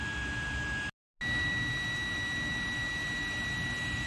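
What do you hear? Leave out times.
Steel pipe induction heating line running: a steady high whine from the induction heating coils over a constant machine hum.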